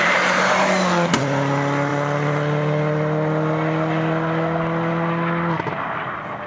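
Subaru Impreza rally car's flat-four engine under hard throttle as the car passes and heads away. Its note drops sharply with a click about half a second in, then holds steady for several seconds before the driver lifts. A falling engine note comes near the end as the car slows in the distance.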